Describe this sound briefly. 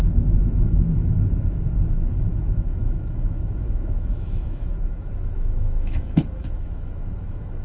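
Steady low rumble of a car's engine and tyres heard from inside the cabin while driving.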